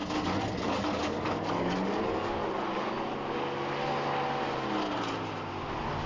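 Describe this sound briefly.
Dodge Dakota pickup's V8 engine revving loudly as the truck is driven hard, its pitch climbing and falling several times.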